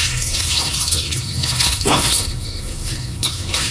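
Cold water poured over boiled macaroni in a stainless steel colander, splashing through the pasta and draining out of the holes, fading away within a few seconds: the cooked pasta being rinsed so the pieces don't stick together.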